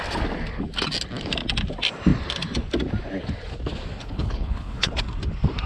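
Wind rumbling on the microphone, with scattered knocks and rattles as a landing net holding a hooked bass is swung aboard and handled.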